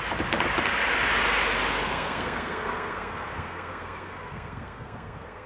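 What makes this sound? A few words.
car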